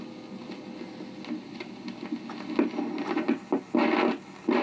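1966 GE V631 record changer with its stylus riding the run-out groove of a 78 rpm record, giving a steady hum and surface noise. About three seconds in, sharp clicks and louder clattering bursts follow as the changer mechanism trips and starts its cycle on its own.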